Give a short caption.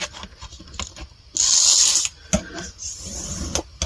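Bone folder and kraft cardboard rubbing along a ruler's edge as a crease is marked and folded.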